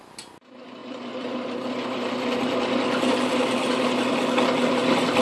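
Atlas/Craftsman metal lathe running with a steady hum, building up over the first couple of seconds after a short quiet start, while a hand-held scraping tool shaves the bore of a spinning 3D-printed plastic pulley.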